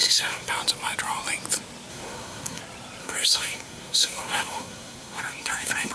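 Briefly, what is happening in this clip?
A man whispering in short phrases, with sharp hissing s-sounds.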